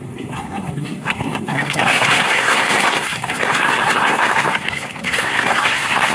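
Muddy water splashing and sloshing as a small plastic toy truck is swished back and forth through a shallow puddle by hand, starting about one and a half seconds in. Before that, a few light knocks of plastic toys.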